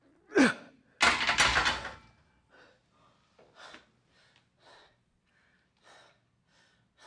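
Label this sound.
human breathing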